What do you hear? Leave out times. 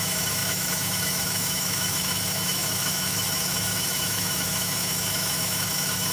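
Band saw running as its blade cuts slowly through a golf ball clamped in its vise: a steady machine hum with a regular low throb.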